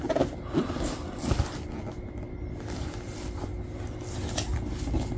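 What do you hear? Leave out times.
Plastic shrink-wrap on a cardboard box crinkling as the box is handled and turned over in the hands.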